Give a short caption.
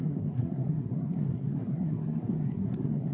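Steady cabin noise of an Airbus A330 airliner in descent: an even, dense rumble of engines and rushing air heard inside the cabin, with a few faint clicks.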